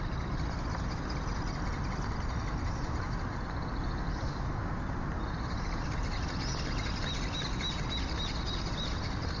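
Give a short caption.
Steady outdoor noise, mostly a low rumble of wind on the microphone.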